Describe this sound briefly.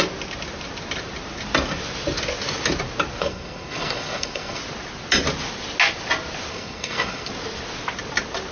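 Scattered light clicks and taps of a screwdriver and thermostat wire being worked at a gas unit heater's wiring terminals.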